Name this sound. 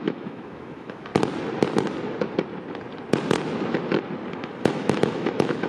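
fireworks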